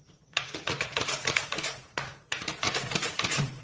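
Carrot being grated on a hand-held plastic julienne grater: quick scraping strokes in rapid succession, with a short pause just after the start and another about halfway through.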